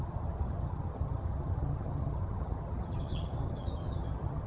Dorridge, West Midlands, UK - Garden 4
3 minute recording of my back garden recorded on a Yamaha Pocketrak